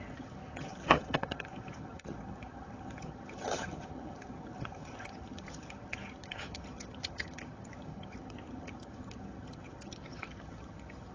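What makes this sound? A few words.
cat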